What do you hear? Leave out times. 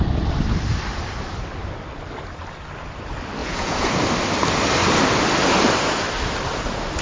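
Ocean surf.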